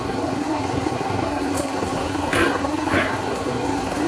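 A steady machine hum with several held tones runs throughout. Two short splashy rushes, about two and a half and three seconds in, come from water being poured from a small glass bowl into a steel tiffin box holding mustard paste and spices.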